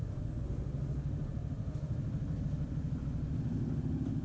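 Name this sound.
motorcycle engine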